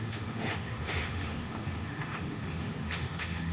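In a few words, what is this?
digging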